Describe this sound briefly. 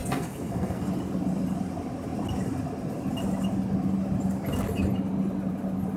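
Mack work truck driving, heard from inside the cab: a loud engine drone over road rumble.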